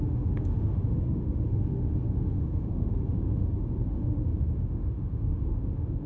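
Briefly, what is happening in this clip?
Steady low road and wind rumble inside the cabin of a 2023 Ford Mustang Mach-E cruising at about 50 mph on a highway, with no engine note because the car is electric.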